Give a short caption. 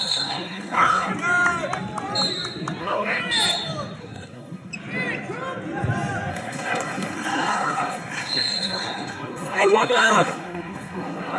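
Coaches and spectators shouting and calling out during a wrestling bout in a large hall, several voices overlapping.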